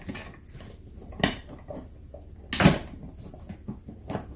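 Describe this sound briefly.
Steel drum brake shoes, self-adjuster and spring hardware clinking and knocking as they are wedged together by hand, in irregular short strokes.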